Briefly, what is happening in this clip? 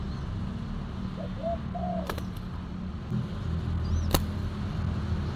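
Spotted doves cooing.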